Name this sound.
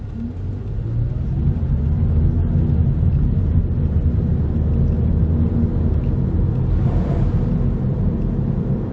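car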